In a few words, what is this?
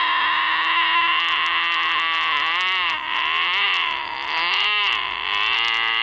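donkey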